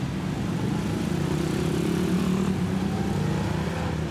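Road traffic at a busy junction: jeepneys and cars passing with their engines running, a steady low rumble that swells slightly in the middle.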